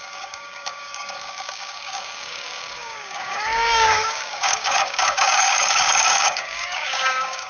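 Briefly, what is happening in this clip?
Hacksaw cutting steel rods, coming in bursts of rasping strokes, with a few short high squeals in between.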